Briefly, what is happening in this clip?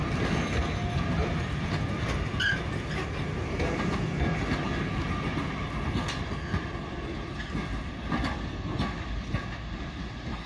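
Diesel-hauled train running past.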